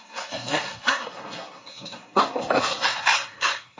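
Dead doves being handled and set down in an aluminium basin: a run of clattering knocks against the metal with feather rustling between them.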